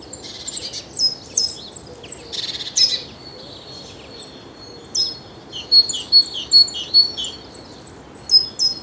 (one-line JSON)
{"title": "Les Clairières, Verneuil-sur-Seine, France - un matin au soleil dhiver à Verneuil", "date": "2020-02-18 00:31:00", "description": "AT4041 couple (ORTF), SD302 preamp, Zoom H6 recorder.\nstarlings, tit, woodpecker, and blackbird taking their breakfast in the grass under the trees in Verneuil.", "latitude": "48.99", "longitude": "1.96", "altitude": "33", "timezone": "Europe/Paris"}